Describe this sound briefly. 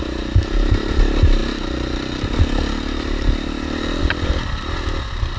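Dirt bike engine running under constantly changing throttle on a rough trail ride.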